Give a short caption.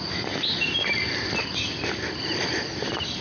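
Early-morning outdoor ambience: small birds chirping in short, scattered calls over a steady high insect drone, with footsteps on a dirt path.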